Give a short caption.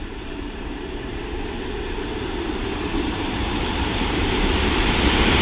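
Seibu 30000-series electric express train, two coupled sets, running through a station without stopping.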